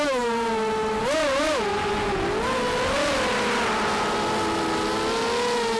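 Brushless motors and propellers of an Armattan F1-4B racing quadcopter (Cobra 2204 2300 KV motors), heard from its onboard camera: a buzzing whine whose pitch follows the throttle. It jumps sharply about a quarter second in and punches twice around one and a half seconds in, then holds steadier with small wavers.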